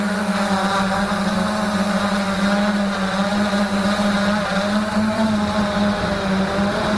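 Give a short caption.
Freex Skyview quadcopter's electric motors and propellers running in flight, a steady buzzing hum with overtones that waver slightly in pitch, picked up by the camera mounted on the drone.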